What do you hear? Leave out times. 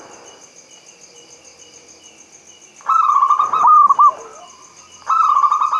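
Zebra dove (perkutut) cooing: repeated bouts of rapid trilled coos, some ending in short falling notes.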